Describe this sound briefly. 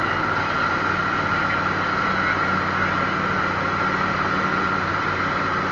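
Eurofox light aircraft's engine and propeller droning steadily in flight, heard from inside the cockpit, with a steady high whine over the low drone.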